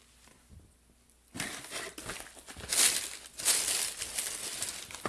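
Packaging crinkling and rustling as a subscription box is handled, starting about one and a half seconds in and going on in irregular crackly bursts, with a low thump near the end.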